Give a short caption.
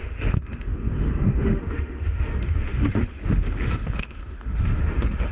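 Wind buffeting and water rushing past a surfboard-mounted action camera as the board rides a breaking wave, with whitewash splashing over the camera. The noise is steady but uneven, swelling and briefly dropping out now and then.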